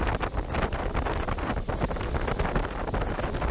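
Strong wind buffeting the microphone on the open deck of a pontoon boat, a steady rough rush with heavy low rumble.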